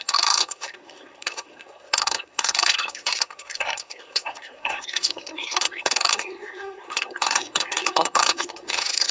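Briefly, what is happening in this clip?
Bamboo slats being cut and trimmed by hand with a blade and cutting pliers: a run of irregular scrapes and short rasping strokes with sharp clicks.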